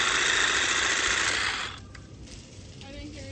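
Ryobi cordless electric hedge trimmer running in a burst of about two seconds as it cuts lavender stems, its reciprocating blades buzzing steadily and then cutting off suddenly.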